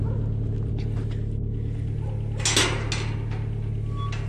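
Metal farm gate being opened by hand: one short clanking rattle about two and a half seconds in, over a steady low hum.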